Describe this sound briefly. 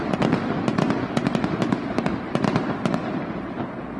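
Aerial firework shells bursting one after another, each a sharp bang trailing off into an echo.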